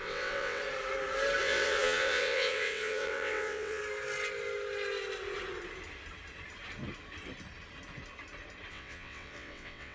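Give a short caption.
Pere Marquette 1225 2-8-4 Berkshire steam locomotive blowing a long whistle blast of several tones.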